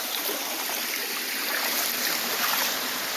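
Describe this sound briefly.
Stream water running steadily over rocks.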